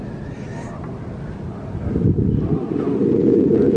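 Wind buffeting the camera's microphone: a rough low rumble that grows louder about two seconds in.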